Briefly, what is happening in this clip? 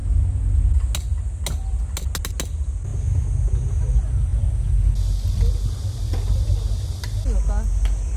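Campsite background with a constant low rumble and a steady high hiss.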